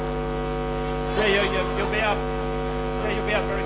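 Steady electrical mains hum, a low buzz with many even overtones, with a few brief faint voices in the room about one and a half, two and three and a half seconds in.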